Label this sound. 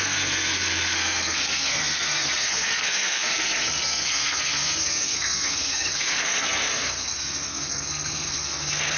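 dump truck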